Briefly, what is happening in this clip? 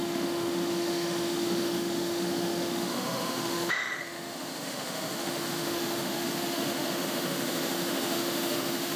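Paul Ernst Pluto L deburring machine running steadily while 40 mm steel plates pass through it to have their burrs removed and edges rounded.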